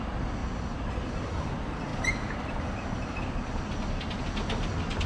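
City street traffic at an intersection: a steady low rumble of passing vehicles. A brief high chirp comes about two seconds in, and a run of rapid light ticks follows in the last second and a half.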